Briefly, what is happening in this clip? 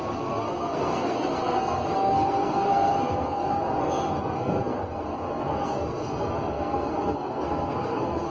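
Interior of a Bremen GT8N tram under way: rolling noise of wheels on rail, with the whine of the tram's original GTO traction inverter and traction motors.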